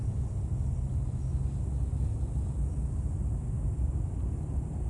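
Wind buffeting the microphone: a steady, loud low rumble with no pitch or rhythm.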